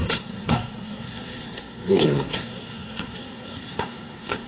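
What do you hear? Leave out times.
Tarot cards being shuffled and handled, giving a few sharp clicks and snaps.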